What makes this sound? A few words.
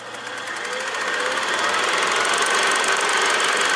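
machine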